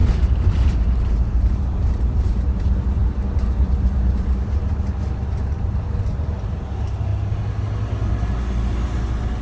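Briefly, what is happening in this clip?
Steady low rumble of engine and road noise, heard from inside a moving vehicle.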